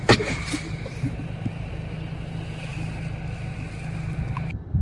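Truck engine idling, heard from inside the cab as a steady low hum, with two sharp clicks at the start. A steady hiss over it cuts off suddenly near the end.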